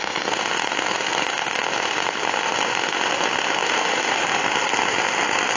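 Flux-cored arc welding: gas-shielded (dual-shield) flux core wire run without shielding gas, giving a steady crackling arc with many sharp pops.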